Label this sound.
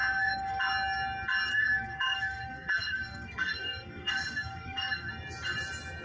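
train bell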